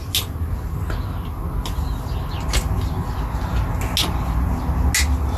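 Lovocoo Parrot non-locking folding knife worked by hand, its blade snapping against the stiff spring with sharp clicks: one just after the start, fainter ticks in the middle, then two more about four and five seconds in, the last the loudest.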